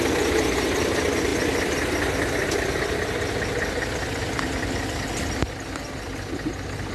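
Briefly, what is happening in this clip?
Street traffic: motor vehicle engines running steadily, swelling and easing as vehicles move past.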